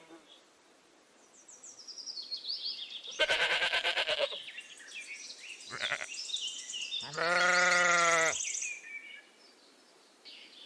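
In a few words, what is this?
goat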